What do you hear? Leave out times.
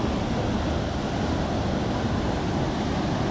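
Steady rush of moving water, a dense even noise with no distinct splashes, mixed with wind on the microphone.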